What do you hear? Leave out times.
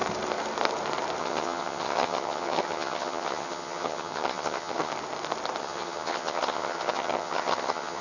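Icy rain falling, with many sharp drop ticks, over the steady noise of an LCAC hovercraft's gas turbines and propellers, which gradually fades as the craft moves away.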